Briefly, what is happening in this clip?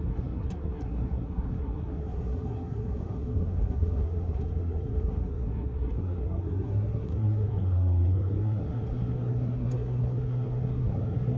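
Steady engine and road noise inside a moving car.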